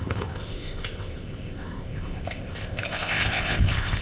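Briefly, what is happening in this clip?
Camp cookware being handled and set out: repeated metal knocks, clanks and clicks as a stove windscreen, a portable gas stove and a kettle are put down and fitted together.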